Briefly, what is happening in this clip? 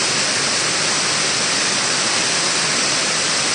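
Small waterfall pouring off a rock ledge into a pool below: a steady rush of falling water.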